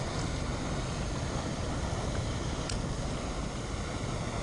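Steady low outdoor rumble, with one sharp metallic click about three seconds in from fishing pliers working at a hook in a catfish's mouth.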